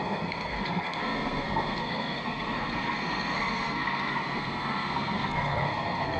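Underwater ambient noise picked up by a diving camera: a steady hiss and rumble with a few faint steady tones running through it.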